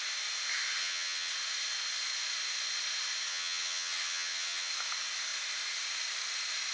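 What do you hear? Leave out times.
Steady rushing machine noise, like a running fan, with a faint steady high whine, and a few soft light clicks over it.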